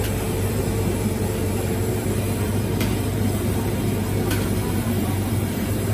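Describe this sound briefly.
Gas wok burner running steadily under a large wok of chicken frying in oil, with a low hum throughout. A few light clinks of the metal spatula and ladle against the wok.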